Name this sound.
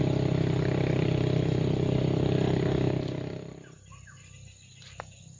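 engine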